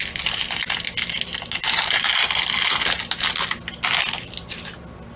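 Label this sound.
card pack wrapper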